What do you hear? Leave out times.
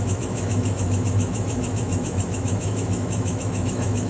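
A steady low hum with a fast, even, high-pitched chirping pulse running through it, like insects chirping.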